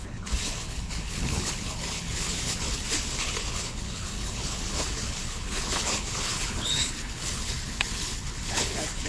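Steady low rumbling background noise with faint rustles, and a brief high chirp about six and a half seconds in.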